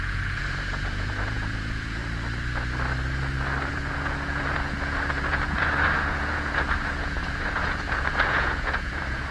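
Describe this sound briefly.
Honda X4's inline-four engine running at low road speed.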